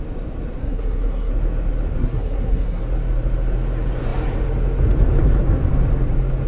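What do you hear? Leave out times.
Car engine and road noise heard from inside the cabin while driving along a street.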